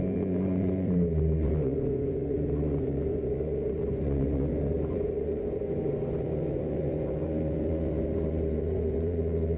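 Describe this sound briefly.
Alfa Romeo Alfetta GTV 2000's Spica-injected twin-cam four-cylinder engine heard from inside the cabin under racing load.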